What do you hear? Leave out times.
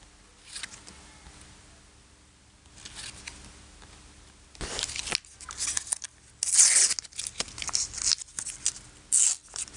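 A Topps sticker packet being torn open and crinkled by hand.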